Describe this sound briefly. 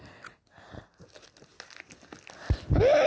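Close rustling and crinkling in uneven spurts.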